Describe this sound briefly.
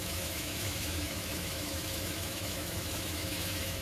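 Beef meatballs and chopped onion sizzling steadily in a frying pan while being stirred with a silicone spatula.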